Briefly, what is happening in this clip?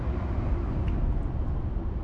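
Steady low rumbling outdoor background noise, with no distinct sounds standing out.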